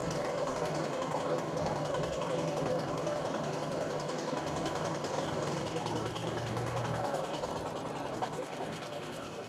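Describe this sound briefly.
An engine running steadily with a low hum and a few light knocks and clicks.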